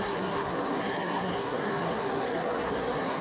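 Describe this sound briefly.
CN diesel freight locomotives moving slowly past at close range, engines running with a steady drone and a thin, steady high whine on top.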